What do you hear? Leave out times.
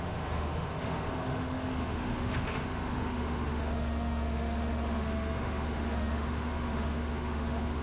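Caterpillar crawler excavator's diesel engine running under load as it digs and swings soil into a dump truck, a steady low drone whose pitch rises and falls slightly with the work. A few sharp knocks stand out over it.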